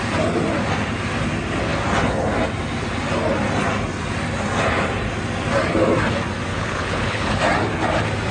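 Vacuum cleaner running steadily, its noise swelling and easing unevenly.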